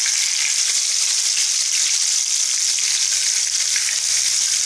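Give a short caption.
Hot oil sizzling loudly and steadily as pieces of marinated chicken shallow-fry in a pan, the sizzle jumping up at once as the first piece goes into the oil.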